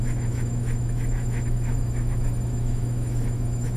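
Pen tip drawing on grid paper: a series of faint short scratches, mostly in the first half, over a steady low hum.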